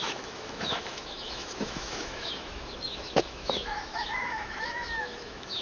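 A rooster crows once about four seconds in, a single drawn-out call lasting over a second. Small birds chirp repeatedly throughout, and there is one sharp click a little before the crow.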